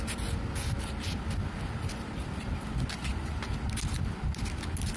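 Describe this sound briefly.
Scattered small clicks and scrapes of metal carburetor parts being handled and set down, over a steady low rumble.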